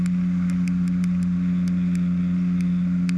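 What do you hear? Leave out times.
Ultralight trike's engine and pusher propeller running at steady cruise power, a loud even drone.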